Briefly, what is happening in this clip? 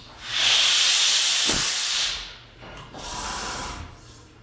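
Large old Fairbanks Morse stationary engine starting.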